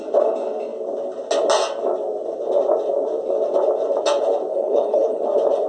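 Home-made spring thunder drum, a small metal-bottomed can with a stretched coil of heater-element wire fixed through its bottom, shaken so the spring sets the can rumbling in a continuous, rolling, thunder-like boom. Three sharper metallic cracks stand out: about one and a half seconds in, past four seconds, and near the end.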